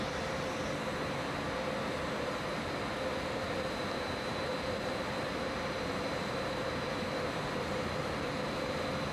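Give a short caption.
ÖBB class 1144 electric locomotive standing at the platform with its equipment running: a steady hum with a constant high whine that does not change.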